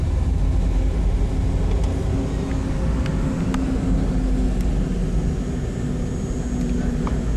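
John Deere 4045 four-cylinder diesel engine of a generator set running at a steady speed: a constant low rumble with a faint steady hum above it.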